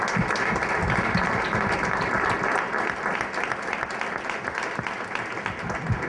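Audience applauding: many hands clapping at once in a dense, steady patter that thins out near the end.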